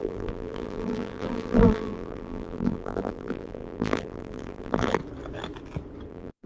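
Honeybees buzzing at a wild hive in a lava tube wall: a steady wavering hum, with one bee passing loud and close about one and a half seconds in. A few shorter, fainter passes follow, and the sound drops out briefly near the end.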